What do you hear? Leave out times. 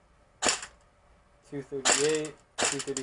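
Gate Titan–equipped MK18 airsoft electric rifle fired single shots into a chronograph.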